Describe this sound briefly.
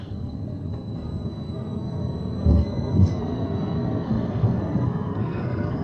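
Edinburgh tram (CAF Urbos 3) running and gathering speed, heard from inside: a steady low rumble of wheels on rail that grows louder throughout.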